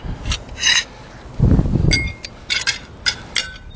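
Metal cutlery clinking and scraping against ceramic plates: a string of short, sharp clinks, some ringing briefly, with a dull low thump about two seconds in.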